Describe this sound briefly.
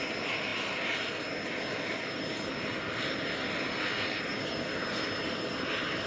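Aircraft engines running on an airport ramp.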